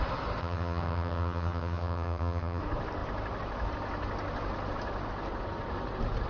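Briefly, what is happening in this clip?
Tractor engines and a Grimme potato harvester running while lifting potatoes, a steady machinery noise that grows louder as it comes close.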